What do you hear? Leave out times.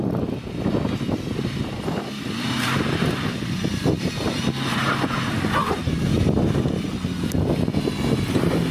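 A small hatchback's engine revving under load as the car creeps up a steep grassy slope, with the tyres scrabbling in churned turf.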